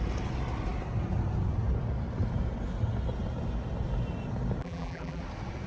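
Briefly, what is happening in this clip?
Steady road and engine rumble of a Toyota car being driven, heard from inside the cabin.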